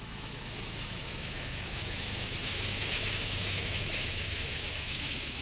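A freight train passing close by behind BNSF diesel locomotives: a low engine rumble under a steady high hiss of wheels on rail, growing slightly louder, then cutting off abruptly at the end.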